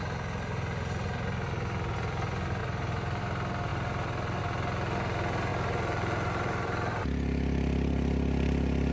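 Small engine of a walk-behind power weeder with a reaper attachment running as it cuts standing wheat. About seven seconds in it switches abruptly to a power tiller's engine driving its rotary tiller through soil, a steadier, lower-pitched running sound.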